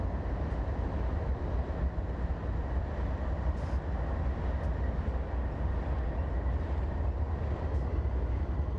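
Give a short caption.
Freight train of multilevel autorack cars rolling past: a steady deep rumble of steel wheels on rail.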